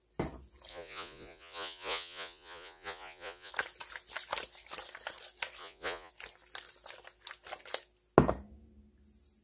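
Raw seasoned quail pieces tossed and shaken in a stainless steel mixing bowl: a quick, irregular run of wet slaps and rattles against the metal for about eight seconds. Near the end comes one loud knock of the bowl, which rings briefly.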